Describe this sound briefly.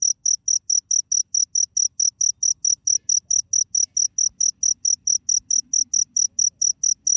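Cricket chirping steadily.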